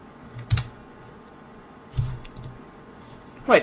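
A few computer keyboard key presses: a sharp click about three-quarters of a second in and a duller knock with a couple of lighter clicks around two seconds in, as a Python script is saved and run. A brief vocal sound comes just before the end.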